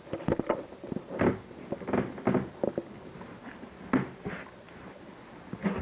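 Adult Belgian Malinois nosing a nine-day-old puppy: an irregular run of short sniffs and snuffles with small squeaks and a few soft knocks.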